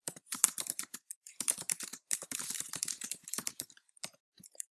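Typing on a computer keyboard: a quick run of key clicks for about four seconds, then a few scattered taps.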